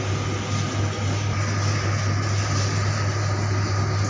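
Steady low machine hum with an even hiss of air noise over it, typical of a kitchen fan or air-conditioning unit running.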